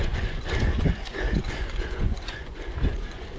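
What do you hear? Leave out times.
Cyclocross bike rattling and clicking as it rolls over bumpy grass: irregular knocks from the frame and drivetrain at each bump over a steady low rumble.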